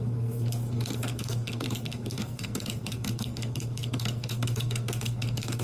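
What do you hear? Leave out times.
Calculator keys being tapped in quick runs of clicks as a column of budget figures is added up. A faint steady low hum sits underneath.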